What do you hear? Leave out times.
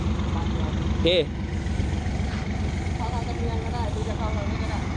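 Heavy diesel engine idling steadily.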